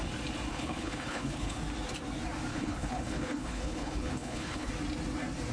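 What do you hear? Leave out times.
Steam locomotive running, heard from the cab or tender: a steady mix of rail and running-gear noise with a high hiss of steam.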